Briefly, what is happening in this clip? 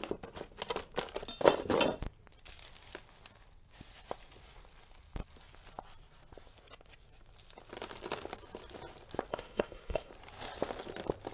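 A thin plastic nursery pot crinkling and potting soil rustling and falling as a philodendron's root ball is worked out of the pot.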